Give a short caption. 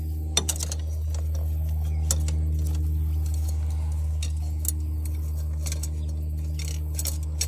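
Scattered metallic clicks and light clatter from a lever-type tubing bender working a length of quarter-inch steel fuel line, over a steady low hum.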